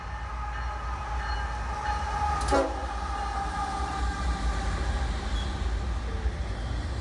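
BNSF freight locomotives passing with a heavy low rumble of engines and wheels, while the air horn holds a steady multi-note chord that thins out near the end. A sharp knock cuts through about two and a half seconds in, as the locomotives go by.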